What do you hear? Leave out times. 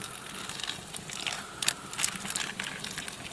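Hot water poured from a steel canteen cup into a plastic-lined freeze-dried meal pouch, with the pouch crinkling and rustling as it is handled.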